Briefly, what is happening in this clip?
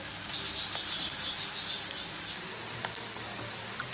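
Peanuts deep-frying in hot oil inside a wire spider strainer, a steady sizzle with scattered sharp crackles.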